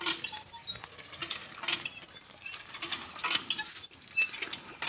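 Rustling and scuffing in dry straw and dirt as a puppy moves about, in repeated short bursts, with many short, high-pitched chirps throughout.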